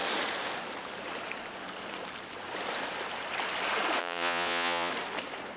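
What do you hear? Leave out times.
Small sea waves washing over the rocks of a breakwater.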